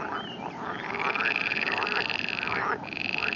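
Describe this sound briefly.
Frogs croaking.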